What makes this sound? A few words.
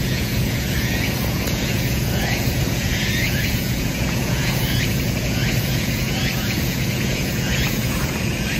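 bird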